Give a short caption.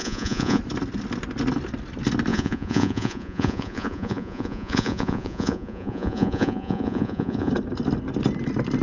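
Wiegand summer bobsled running down its steel trough at speed: a steady rumble with many sharp clacks and rattles throughout.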